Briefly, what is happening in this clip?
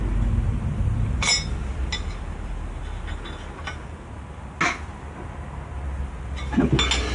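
Irregular sharp metallic clinks, about half a dozen, of a freshly quenched steel knife blade tapping against a steel straightedge as the blade is checked for warp.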